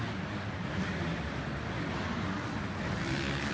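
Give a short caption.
Several dirt bike engines running and revving hard together, loud and continuous, their pitches rising and falling over one another.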